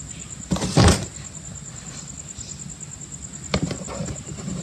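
Cardboard toy box being handled: one sharp knock about a second in, then a lighter tap and faint rustling near the four-second mark, over a faint steady high whine.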